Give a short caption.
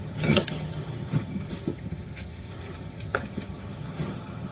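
Kitchen knife slicing fresh strawberries on a plastic cutting board: irregular sharp taps as the blade meets the board, with soft handling sounds between.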